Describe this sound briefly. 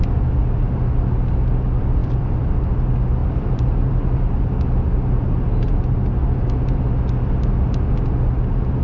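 Steady low drone of a car's engine and tyres heard from inside the cabin while driving, with scattered small sharp ticks.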